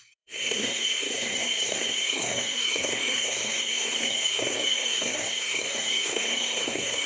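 Electric hand mixer switched on about half a second in and running steadily, its beaters churning chocolate cake batter in a stainless-steel bowl, with a steady high motor whine.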